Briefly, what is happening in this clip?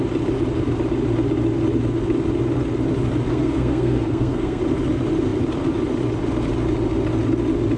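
A utility vehicle's engine running steadily as it drives.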